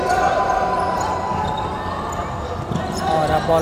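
A basketball bouncing on a hardwood indoor court during live play, echoing in the hall. A long held call sounds over the first couple of seconds, and a few short words come near the end.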